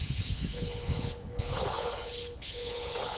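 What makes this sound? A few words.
spray gun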